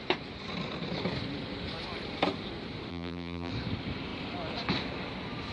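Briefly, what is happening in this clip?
Municipal machinery engines running amid background voices.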